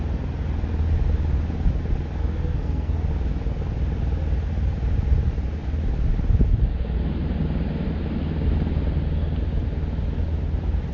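Wind buffeting the microphone: a steady low rumble with a hiss over it, swelling a little about six and a half seconds in.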